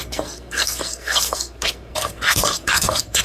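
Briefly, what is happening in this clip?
A fork beating cream cheese frosting by hand in a stainless steel bowl.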